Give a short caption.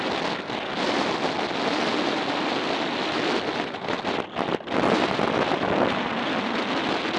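Motorcycle riding at road speed: heavy wind rush on the microphone over a steady engine drone.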